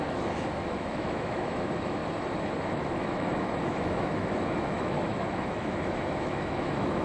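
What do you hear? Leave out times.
Steady road noise of a moving vehicle heard from inside: a continuous low rumble of tyres and engine at cruising speed.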